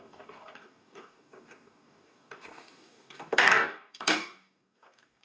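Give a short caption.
Metal clinks and knocks as the aluminium workpiece is turned around and refitted in the chuck of an SC2 mini lathe.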